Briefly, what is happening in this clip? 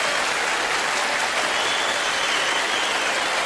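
Crowd applauding and cheering, a dense steady clatter of clapping with a few high whistles.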